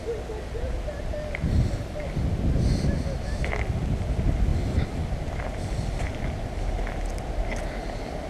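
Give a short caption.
Outdoor street ambience: a steady low rumble of distant road traffic.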